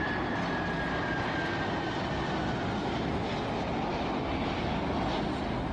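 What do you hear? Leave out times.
Boeing 767 airliner's jet engines on final approach.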